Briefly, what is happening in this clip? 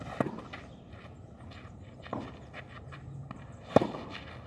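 Tennis rally on a clay court.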